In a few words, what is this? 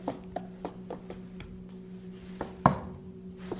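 cups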